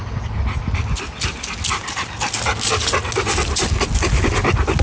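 Bernese Mountain Dog panting close to the microphone, a quick run of short breathy puffs that starts about a second in.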